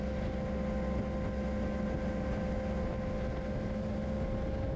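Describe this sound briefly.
Freight train locomotive running along the line.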